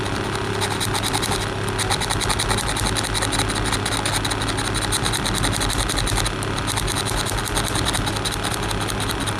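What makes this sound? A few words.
scraping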